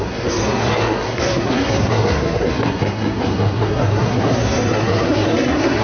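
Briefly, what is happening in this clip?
Double-stack container freight train rolling past at speed: a steady wheel-on-rail rumble with frequent sharp clanks and clicks from the passing cars.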